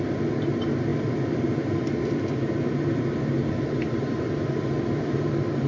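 Pan of water with vegetables at a rolling boil, a steady bubbling noise.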